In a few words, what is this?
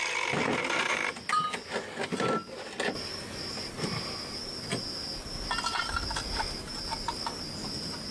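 angle grinder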